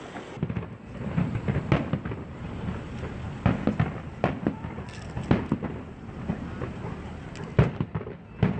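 Aerial fireworks shells bursting in an irregular run of sharp bangs, about one a second, over a continuous low rumble of echoing booms.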